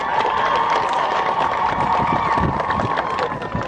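Crowd cheering and shouting, with a steady high tone held over it for about three and a half seconds.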